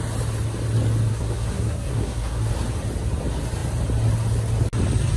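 Motorboat engine running steadily with a low hum, mixed with wind and water noise. The sound cuts out for an instant about four seconds in.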